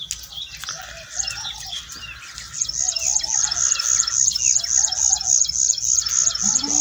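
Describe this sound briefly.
Goats bleating.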